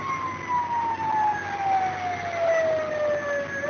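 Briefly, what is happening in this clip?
Fire engine siren wailing, heard from inside the cab: each cycle rises quickly.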